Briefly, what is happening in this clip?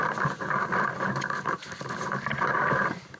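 Footsteps crunching and rustling through dry leaf litter on the forest floor, with clothing and gear brushing.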